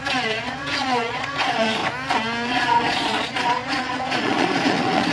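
Electric hand (stick) blender running in a cup of chopped tomatoes, chillies, shallots and garlic with water, grinding them into a chilli paste. Its motor whine rises and falls in pitch continually as the blade works through the chunks.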